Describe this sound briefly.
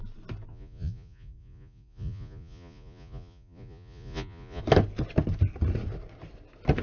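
Unboxing a large action figure by hand: a cardboard box and its plastic packaging rustling, crinkling and clicking in irregular bursts as tape seals are peeled and the figure is worked out of its plastic tray.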